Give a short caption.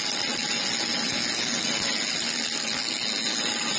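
MIG welding arc from a cobot-held torch burning continuously, a steady crackling hiss with sparks spitting off the weld.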